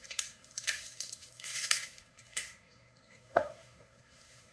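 Egg being opened over a stainless steel mixing bowl: shell halves pulled apart with a wet squish as the egg drops in, followed by a few light clicks and taps. The loudest is a single knock about three and a half seconds in.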